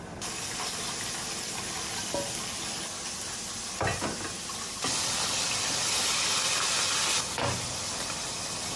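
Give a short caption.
Coated chicken pieces deep-frying in a pan of hot oil.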